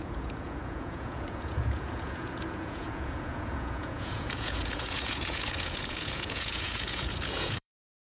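Paper napkin crinkling and rustling around a hand-held pastry, louder over the last few seconds, over a steady low background rumble. The sound cuts off abruptly near the end.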